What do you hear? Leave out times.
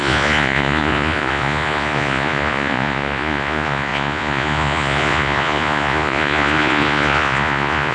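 Steady road traffic noise.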